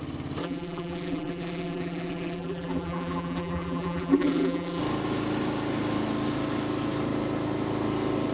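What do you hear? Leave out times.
Murray lawn tractor engine running steadily.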